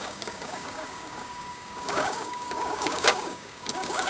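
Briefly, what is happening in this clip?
Electric motor of an Axial SCX10 Dingo RC crawler truck whining steadily while its tyres push through low leafy brush in uneven bursts of rustling.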